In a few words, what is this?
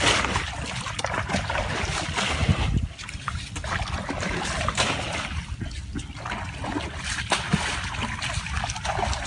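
water splashing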